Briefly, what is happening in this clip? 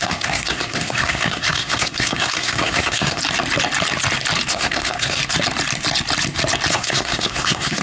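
Hand whisk with red silicone-coated loops beating eggs and sugar in a bowl: a fast, steady clicking clatter of the whisk against the bowl, broken by a few short pauses.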